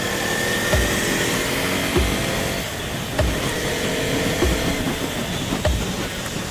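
Motorcycle running at road speed with wind noise, while a regular low thump sounds a little over once a second.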